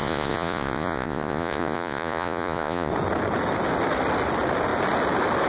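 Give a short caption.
Outboard motorboat running at speed: a steady rush of wind on the microphone mixed with water rushing past the hull and wake.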